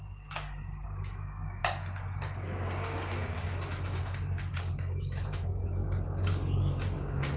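Scattered sharp clicks and light rattles of wire leads and clips being handled at a small transformer as its connections are moved. A steady low hum runs underneath and slowly grows louder.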